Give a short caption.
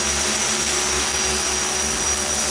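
Large multirotor agricultural spraying drone's propellers humming steadily, the pitch drifting slightly as it flies and sprays.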